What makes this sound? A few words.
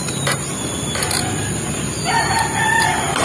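bird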